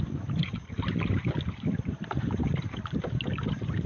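Wind buffeting the microphone in uneven gusts, over sea water sloshing and splashing around a person wading waist-deep.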